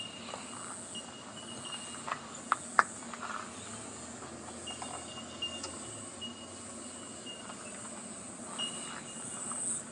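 Forest ambience: insects chirring in a high, pulsing band over a steady hiss, with a thin steady tone that comes and goes. A couple of sharp clicks sound about two and a half seconds in.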